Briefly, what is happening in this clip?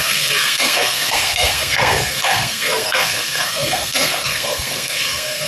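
Chicken and onions sizzling as they fry in a nonstick pot, with a spatula knocking and scraping against the pot as they are stirred.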